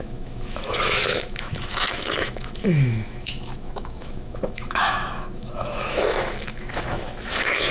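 Bites torn from a whole peeled pineapple with the teeth, the fibrous flesh crunching in several short bursts. A short falling "mm" from the eater about three seconds in.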